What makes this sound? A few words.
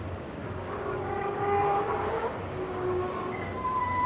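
ambient noise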